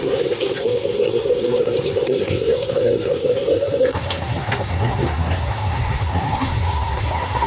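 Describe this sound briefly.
Water running steadily.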